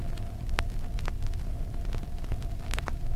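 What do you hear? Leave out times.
Surface noise of a 7-inch 33⅓ rpm vinyl record playing between tracks: scattered clicks and pops from the groove over a steady low rumble and hum.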